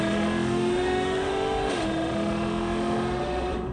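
Dodge Charger SRT Hellcat's supercharged 6.2-litre HEMI V8 at full throttle, heard from inside the cabin. The engine note climbs, drops at an upshift about two seconds in, climbs again, then falls away as the throttle is lifted near the end.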